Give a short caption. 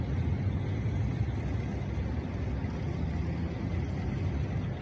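A column of Soviet-era armoured vehicles (light tanks, self-propelled howitzers and armoured personnel carriers) driving past. Their engines make a steady, heavy, low noise that runs without a break.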